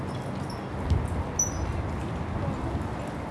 boats and barges attached to a temporary, metal, floating pier. as the boats float on waves - metallic, whining sounds of the barge's broadsides rubbing against the pier. drumming of rigging. city sounds - ambulances, helicopters, traffic. water splashes reverberated over the hotel's architecture.
Lübeck, Germany